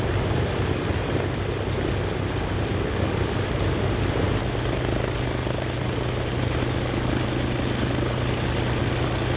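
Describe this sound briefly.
Avro Lancaster's Merlin V12 piston engines running on the ground: a loud, steady, deep propeller-engine drone with a low hum underneath.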